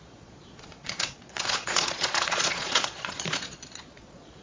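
Plastic packaging crinkling and rustling as small jewellery pieces are handled, a burst of about two and a half seconds starting about a second in, with a few brief rustles near the end.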